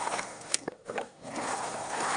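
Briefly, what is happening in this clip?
Plastic monofilm sail cloth rustling and crinkling as it is handled, with scattered taps and scrapes from fingers pressing tape along a seam.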